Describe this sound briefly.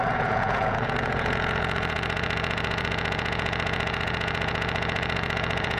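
Tractor diesel engine running steadily.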